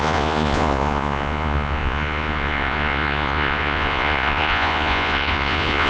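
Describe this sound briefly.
Jet airliner engine noise.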